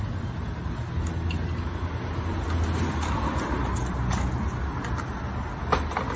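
Street traffic: a motor vehicle's engine rumbling past, loudest about three seconds in, with a few faint clicks.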